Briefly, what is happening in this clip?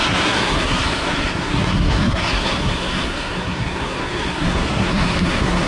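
Wind buffeting the microphone in uneven gusts over the wash of sea surf breaking on rocks.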